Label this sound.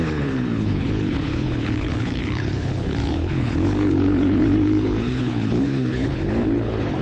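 dirt bike engine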